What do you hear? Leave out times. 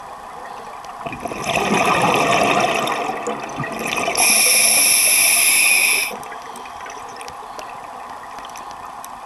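Scuba diver breathing underwater through an open-circuit regulator.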